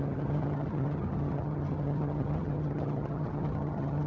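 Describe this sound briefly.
Police car driving at high speed: loud, steady engine, tyre and wind noise inside the cruiser, with a faint siren wail rising and falling behind it.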